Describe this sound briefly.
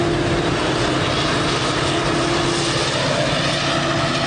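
Claas Jaguar 950 self-propelled forage harvester chopping maize, its engine and chopper running with a steady humming drone and several held tones, with a tractor running alongside.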